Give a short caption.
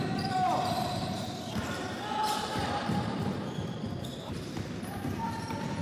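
Basketball game sounds in a large gym hall: a ball bouncing on the court and short pitched calls or squeaks among the players' voices, all echoing in the hall.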